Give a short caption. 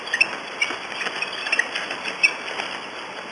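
Dry leaves and twigs rustling and crackling as two bald eagles grapple on the forest floor.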